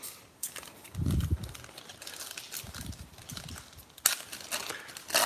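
Foil trading-card pack wrapper crinkling as it is torn open by hand, with a sharp snap of the wrapper about four seconds in.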